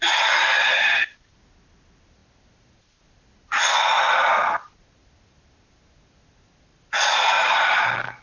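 A man breathing hard: three long, hissy breaths, each about a second, a few seconds apart, one with each rep of a seated spinal twist stretch.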